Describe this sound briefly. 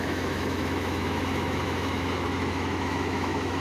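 Tractor-driven wheat thresher running at speed, powered by a Fiat 480's three-cylinder diesel: a steady mechanical hum with a constant tone over a loud noisy rush.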